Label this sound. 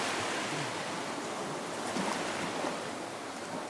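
waves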